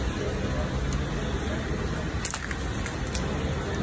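Steady low background rumble, with a few brief sharp clicks about two and a half seconds in and once more shortly after.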